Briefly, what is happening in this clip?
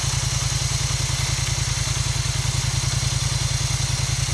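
ATV engine idling steadily close by.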